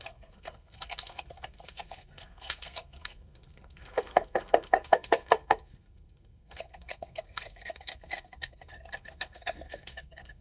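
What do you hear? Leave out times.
Large knife peeling and cutting a green papaya held in the hand, heard as short bursts of rapid scraping strokes, with a wood fire crackling.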